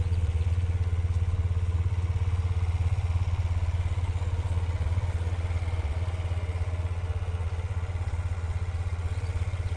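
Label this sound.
scooter engine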